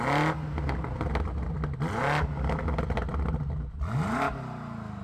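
BMW M8 Competition's 4.4-litre twin-turbo V8 blipped about four times from idle with the sports exhaust valves open, with crackles and pops around the first rev. Near the end the exhaust is switched off and it settles to a quieter idle before the next blip.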